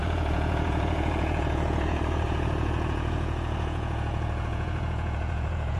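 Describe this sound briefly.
Ghazi tractor's diesel engine running steadily while pulling a disc harrow, with little strain from the load.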